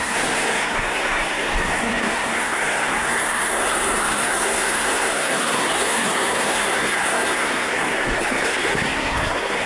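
Steady rush of a mountain stream running over rocks, with one short knock near the end.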